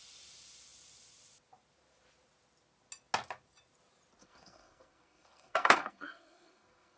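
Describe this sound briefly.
Crockery clinking as dishes are set on a plastic tray.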